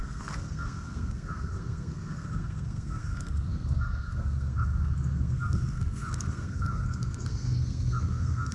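Baitcasting reel being cranked on a lure retrieve: a faint gear whir that swells briefly with each turn of the handle, about two turns a second, over low wind rumble on the microphone.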